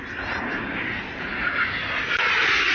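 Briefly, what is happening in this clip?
Jet engines of a formation of Aermacchi MB-339 jet trainers flying past overhead.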